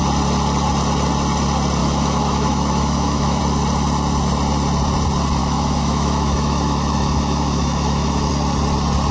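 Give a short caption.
Small engine of a portable bandsaw sawmill running at a steady pitch while its blade cuts lengthwise through a cedar log.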